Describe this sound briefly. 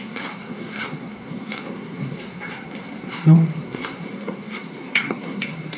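Metal spoons clicking against ceramic soup bowls and plates, with chewing.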